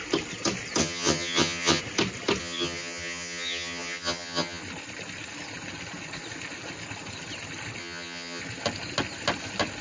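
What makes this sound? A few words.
tool strikes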